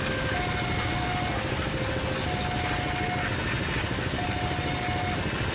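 Diesel locomotive engine running with a steady low rumble as it hauls a train of old freight wagons at about 10 km/h. Over it, a two-tone warning alarm alternates high and low, each tone held about a second.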